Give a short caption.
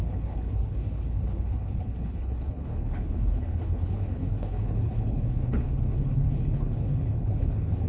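Cabin ride noise of a Toyota HiAce minibus with its 2.8-litre diesel engine under way: a steady low rumble of engine and road. The engine note rises and falls a couple of times.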